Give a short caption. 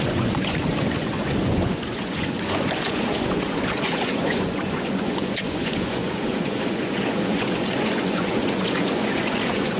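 Strong wind buffeting the microphone over choppy lake water lapping against a rocky bank, a steady rushing noise with a few sharp light clicks scattered through it.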